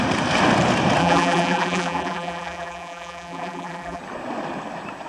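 Brown bear charging into a shallow creek, its body splashing heavily through the water; the splashing is loudest for about the first two seconds and dies away as it slows to a wade.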